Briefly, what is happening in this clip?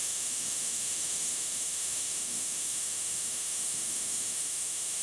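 Ultrasonic cleaning bath running, its transducer driving the water: a steady, high hiss of cavitation.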